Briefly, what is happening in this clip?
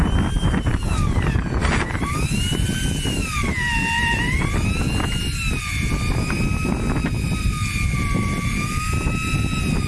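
Electric fishing reel motor whining as it winds line in against a fish on a hard-bent rod.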